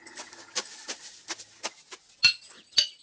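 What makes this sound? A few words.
clinks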